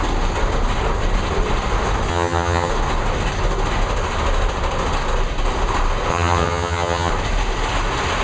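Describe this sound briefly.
Mine-train roller coaster cars climbing a lift hill, a steady rattling rumble of the train's wheels and track.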